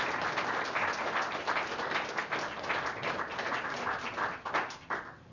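Audience applauding, a dense patter of clapping that thins out and dies away near the end.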